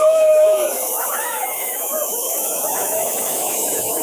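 Haunted maze soundscape: a single held, voice-like tone lasting about half a second shortly after the start, then a steady hiss with muffled voices beneath it.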